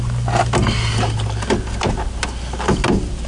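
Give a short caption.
Plastic interior door trim panel of a 2008 Ford F-150 being pressed back onto the door, its retaining clips snapping in: a series of sharp clicks and knocks.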